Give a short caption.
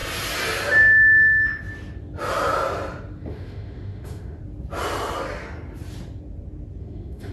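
A woman breathing hard through weighted lunges.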